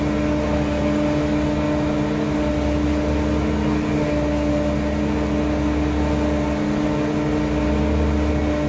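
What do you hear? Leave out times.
Self-propelled forage harvester running steadily under load while chopping, a constant machine hum with a deeper engine rumble that swells and dips.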